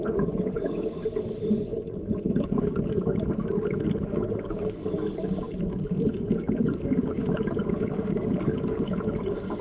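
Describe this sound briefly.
Underwater sound picked up by a camera moving through the sea: a steady low rumble with bubbling water.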